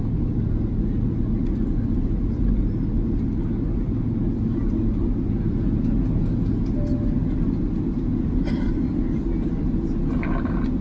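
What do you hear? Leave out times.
Steady low rumble of jet engines and rushing air heard inside an airliner's cabin.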